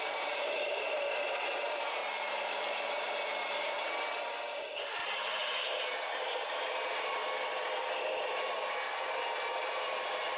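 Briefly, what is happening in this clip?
Motorized 1:4-scale Porsche flat-six model engine kit running. Its small electric motor drives the plastic crankshaft, pistons, valves and belt, making a steady rasping whir with a faint wavering whine.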